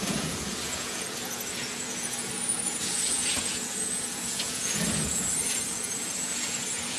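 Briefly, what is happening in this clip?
Shrink wrap packaging machinery running with a steady hum and a constant low tone.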